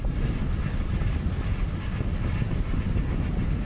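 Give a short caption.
Wind buffeting the microphone of a moving bicycle as a steady low rumble, with road and tyre noise underneath and a few light clicks or rattles from the bike.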